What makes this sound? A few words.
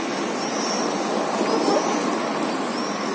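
bird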